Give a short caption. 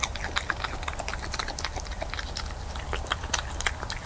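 A badger feeding close to the microphone, crunching and chewing food in quick, irregular bites with short pauses, over a steady low hum.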